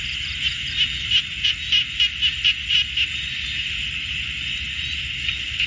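Night chorus of insects and frogs in a field: a steady shrill drone with a faster pulsing trill above it, over a low steady rumble. A run of about ten rhythmic calls, about three a second, stands out between a half and three seconds in, with a few fainter ones near the end.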